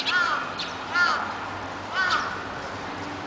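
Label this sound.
crow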